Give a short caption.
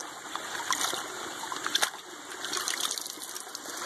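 Small stream trickling over rocks, with intermittent splashes and drips as a cloth bandana is dipped in the water and wrung out.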